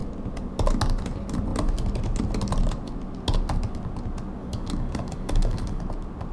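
Typing on a computer keyboard: a quick, irregular run of key clicks as a line of code is entered.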